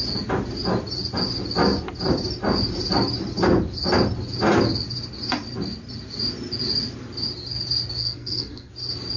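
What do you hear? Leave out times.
Crickets chirping, a steady high trill, with a lower rhythmic pulsing underneath for much of the time.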